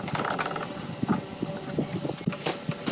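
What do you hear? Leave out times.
Hand sanding of body filler on a car door panel: a sanding block with abrasive paper rubbed back and forth, giving rapid irregular scraping strokes with small clicks and knocks.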